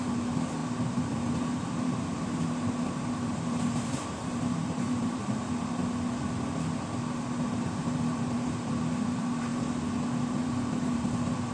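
A steady mechanical hum with a constant low tone over an even whirring noise, holding level without change.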